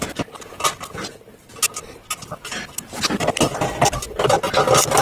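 Light, scattered knocks, clicks and scrapes as a scroll saw's metal side cover is handled and seated on the housing. In the second half a hex key turns one of the cover's bolts, and the clicks come closer together.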